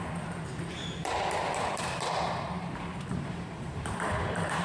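Table tennis ball bouncing: a louder knock about a second in, then a quick run of light clicks about four a second, with more scattered clicks near the end.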